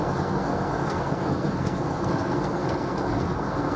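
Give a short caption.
NZR Tr-class diesel shunting locomotive Tr 81 running under power, heard from inside the cab, with wheels clicking over the rail joints.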